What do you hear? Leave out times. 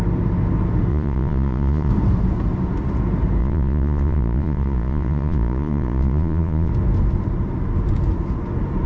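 BMW i8 heard from inside the cabin while driving at city speed: a steady low road and tyre rumble, with a faint steady hum above it.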